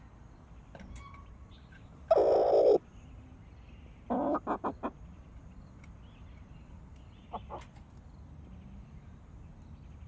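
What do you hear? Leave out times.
Sanhuang chickens clucking, with a hen settled on the nest to lay.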